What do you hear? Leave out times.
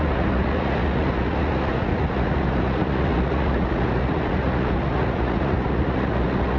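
Wind rushing steadily and loudly over a camera microphone held out in the airflow of a tandem paraglider in flight.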